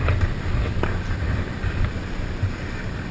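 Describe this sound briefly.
Soft hiss and scrape of snow under a slow downhill slide on a groomed piste, with an uneven low wind rumble on the microphone and a few faint ticks.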